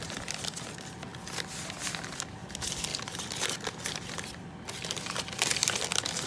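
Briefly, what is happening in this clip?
Newspaper and paper-bag wrapping being unfolded and crumpled by hand, crinkling and rustling on and off.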